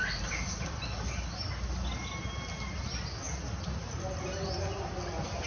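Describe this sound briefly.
Wild birds chirping and twittering: many short, high calls and whistles scattered throughout.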